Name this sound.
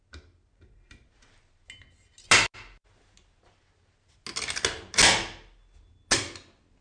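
rifle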